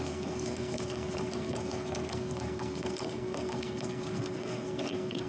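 Small Phillips screwdriver backing out a tiny screw on a laptop's M.2 Wi-Fi card: a run of light, irregular clicks and ticks of the driver and screw, with one louder click about four and a half seconds in. A faint steady hum sits underneath.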